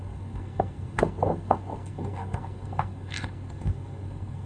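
Handling noise from a hand turning a plastic 3D-printed figure: scattered light clicks and taps, several close together around one and a half seconds in, and a couple of soft low thumps near the end, over a faint steady low hum.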